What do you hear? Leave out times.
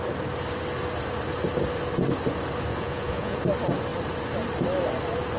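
Fireworks going off at a distance.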